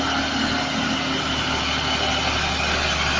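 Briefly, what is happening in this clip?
Mitsubishi Fuso truck's diesel engine running steadily under load, hauling another truck on its bed.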